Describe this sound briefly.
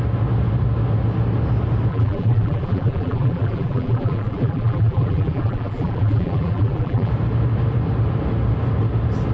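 Steady cabin noise of a car cruising at motorway speed: tyre and road rumble with a constant deep hum, unchanging throughout.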